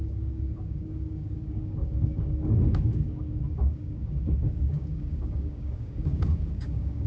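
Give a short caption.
Passenger train running, heard inside the carriage: a steady low rumble with a humming tone that slowly falls in pitch, and occasional light clicks and rattles.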